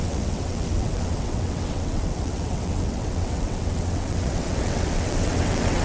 late summer afternoon ambience under a birch tree
(SD702, S502 ORTF)